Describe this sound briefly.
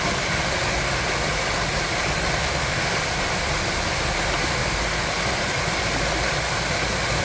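Small waterfall splashing over rocks onto a shallow stream bed: a steady, even rush of water.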